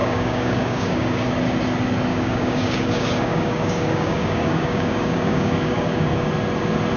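Steady hum of a Siemens S70 light-rail vehicle standing powered up, its ventilation fans and on-board electrical equipment running: an even rush of air with a low, steady tone.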